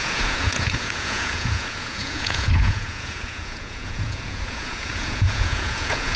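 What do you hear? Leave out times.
Whitewater rapids rushing around a kayak, with heavy thumps and splashes as the boat punches through waves and water slaps the hull.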